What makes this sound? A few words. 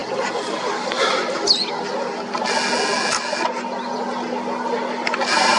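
zoom motor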